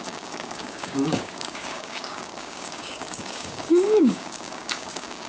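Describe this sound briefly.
Budae jjigae simmering on a portable gas burner: a steady bubbling hiss.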